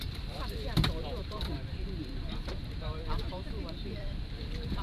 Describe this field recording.
At the airport, Go into the cabin